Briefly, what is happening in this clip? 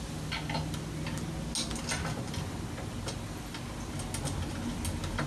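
Irregular light clicks and taps of small metal parts being handled on a clamp-on monitor mount at the back of a monitor.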